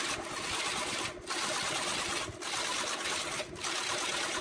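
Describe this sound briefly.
Homemade wood lathe spinning a large wooden blank while a hand-held turning tool cuts it, giving a rough, rapid scraping chatter.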